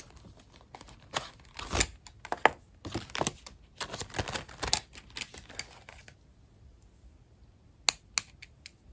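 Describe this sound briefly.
Washi tape being pulled and torn and pressed onto paper notebook pages, with paper rustling and many short sharp taps and clicks.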